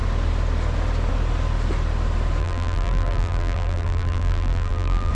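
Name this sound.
boat motor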